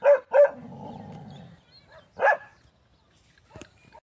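Dog barking: two quick barks close together, then a single bark about two seconds later.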